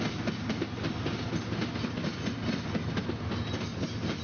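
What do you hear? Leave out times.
Empty coal cars rolling past, their wheels clicking rapidly over the rail joints.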